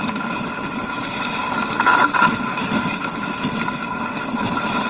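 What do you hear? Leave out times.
Mountain bike ridden down a loose, stony singletrack: tyres crunching and rumbling over gravel and rocks, with sharp knocks and rattles from the bike at the bigger bumps, several times. A steady high whine runs under it throughout.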